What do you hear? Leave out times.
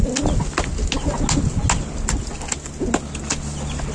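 Chickens clucking softly, with many sharp, irregular clicks throughout.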